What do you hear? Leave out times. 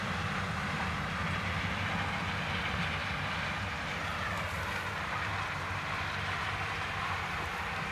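Claas Lexion 760 TT combine harvester running under load, harvesting standing maize with a nine-row Geringhoff corn header.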